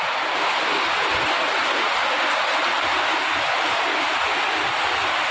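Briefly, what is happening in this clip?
Heavy rain falling, a steady rushing hiss that grows slowly louder.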